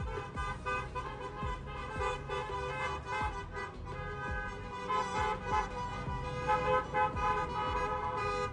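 Several car horns honking at once from passing traffic, long overlapping blasts of different pitches, loudest a little past the middle. The honking is drivers signalling support for a roadside rally.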